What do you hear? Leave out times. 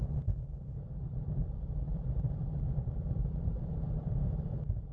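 Steady wind rumble on a bicycle-mounted camera's microphone during a fast descent on a paved mountain road, mixed with tyre noise on the asphalt; it eases briefly a few times.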